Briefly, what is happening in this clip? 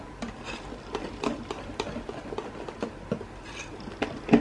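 Hand whisk stirring chocolate cake batter in a bowl as flour is mixed in.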